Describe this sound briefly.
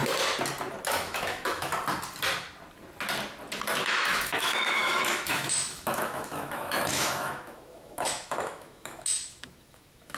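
Chain-reaction machine running: small balls rolling along plastic toy track and dominoes toppling in rapid clattering runs, with many sharp clicks and knocks of small hard objects. The background changes abruptly a few times where separate takes are joined.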